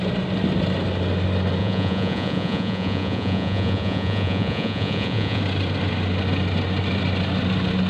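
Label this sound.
combine harvester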